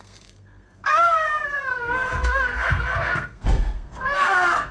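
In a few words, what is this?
scream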